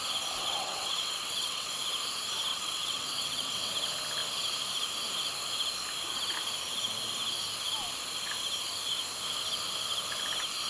Wan Tsai South Campsite at midnight, Hong Kong, Sai Kung, 西貢 - Wan Tsai South Campsite at midnight
The campsite is located on Wan Tsai Peninsula in the Sai Kung West Country Park (Wan Tsai Extension), next to the Long Harbour (Tai Tan Hoi). You can feel the birds and insect orchestra at 4 a.m. alongside with some snoring of campers in the recording.
營地位於西頁西郊野公園灣仔擴建部分內的灣仔半島，鄰近大灘海。你可以聽到深夜四時的昆蟲雀鳥交響樂，加入一些營友的鼻鼾聲。
#Night, #Cricket, #Campsite, #Snoring, #Bird